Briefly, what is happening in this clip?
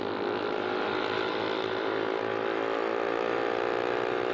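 Suzuki GSX-R150's single-cylinder engine running under way.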